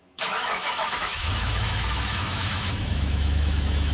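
Ford V8 engine started up: it fires about half a second in, catches, and then runs steadily.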